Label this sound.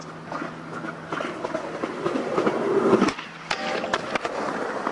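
skateboard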